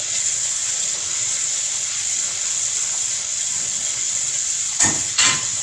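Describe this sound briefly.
A breadcrumb-coated scotch egg deep-frying in hot vegetable oil in a small saucepan: a steady sizzle of bubbling oil.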